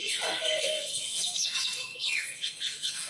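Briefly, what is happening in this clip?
Small birds chirping: a run of short, high chirps over a steady high background tone.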